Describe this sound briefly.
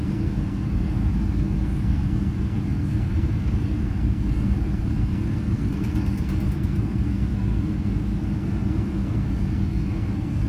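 Cabin noise of a Boeing 777-200ER taxiing: a steady low rumble with a constant hum from the engines and airframe.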